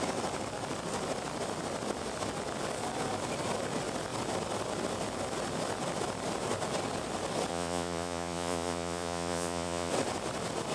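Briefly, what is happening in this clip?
Steady cabin noise of a BAe Avro RJ85 airliner on approach, heard from a window seat over the wing: an even rush of airflow and the drone of its four Honeywell LF507 turbofans.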